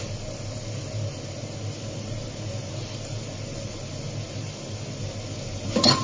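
Spiced tadka sizzling gently in an open pressure cooker; about five and a half seconds in, a long-handled spatula starts stirring it, scraping and clattering against the pot.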